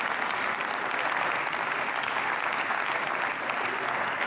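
Steady applause from many members of parliament clapping, a dense patter of hands.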